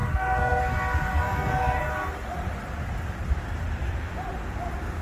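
Locomotive air horn sounding one long chord of several notes, lasting a little over two seconds, then stopping, over a steady low rumble of wind and road traffic.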